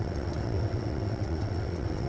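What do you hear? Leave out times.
Steady cockpit noise of a Bombardier Challenger 350 business jet: a low rumble of airflow and its turbofan engines, with a thin, steady high-pitched whine over it.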